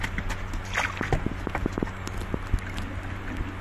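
Small wooden boat being pushed along with a bamboo pole: water splashing and sloshing around the pole and hull, with scattered irregular knocks and clicks of wood, over a steady low hum.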